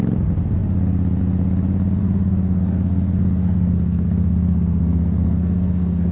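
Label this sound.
tractor engine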